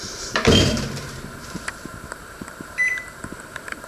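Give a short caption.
Panasonic combination microwave oven.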